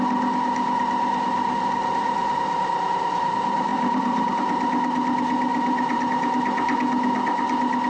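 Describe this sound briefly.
Moore jig borer running, its spinning boring head cutting a radius in a metal part. A steady high whine sounds throughout, with a lower hum that swells and fades a few times.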